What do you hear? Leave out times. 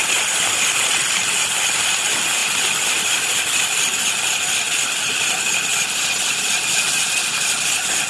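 Workshop power tools at work on wood.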